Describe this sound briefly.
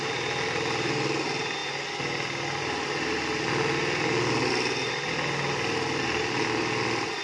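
Handheld electric mixer running at high speed, its beaters whipping cream in a bowl as the cream thickens.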